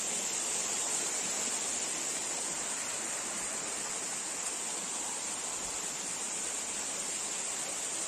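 A waterfall in heavy rainy-season flow pouring over rock: a steady, even rushing of falling water.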